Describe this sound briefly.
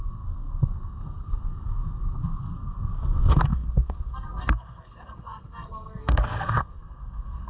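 Wind buffeting the microphone on an open boat at sea: a steady low rumble broken by several loud gusts, under a person talking.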